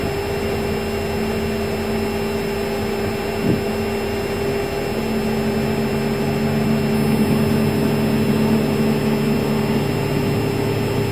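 Steady hum inside an Airbus A320neo cockpit during engine start, with lower tones growing louder from about four and a half seconds in as an engine spools up. A single soft knock about three and a half seconds in.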